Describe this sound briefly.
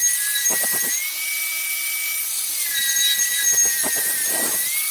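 Wire wheel on an electric grinder spinning against the steel cutter wheel of a stump grinder, scrubbing off rust and dirt with a high scratchy hiss over the motor's steady whine.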